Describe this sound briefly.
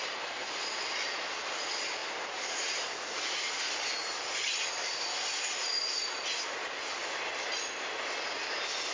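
FEC freight train rolling past: steel wheels running on the rails, with a high-pitched wheel squeal and clacking over the rail joints.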